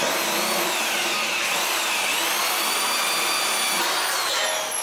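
Corded electric drill driving a self-drilling screw into galvanized steel C-channel. The motor starts abruptly with a loud whine. Its pitch sags about two seconds in as the screw's drill point cuts into the steel, then rises and holds, and falls away near the end as the drill winds down.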